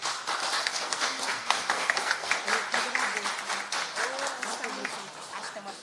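A small audience applauding, with a few voices murmuring underneath; the clapping eases off near the end.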